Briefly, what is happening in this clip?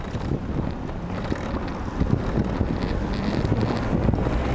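Wind rushing over the microphone of a bike-mounted camera.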